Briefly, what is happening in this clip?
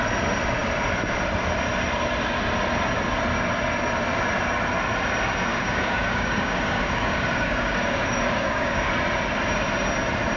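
Gas-turbine engines of a Boeing Jetfoil high-speed passenger hydrofoil running with a steady, jet-like whine.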